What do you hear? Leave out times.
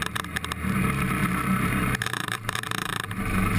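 KTM trail bike's engine running as it rides a rutted dirt track, its note swelling and easing off with the throttle, with frequent knocks from the bumps.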